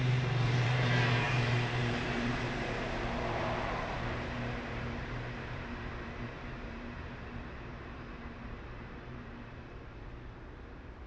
Meljski Hrib, Maribor, Slovenia - waiting for river gulls to give some voice
road and river sonic scape, Drava is very shallow and fast here, gulls find their standing stones here
8 August 2013, 07:23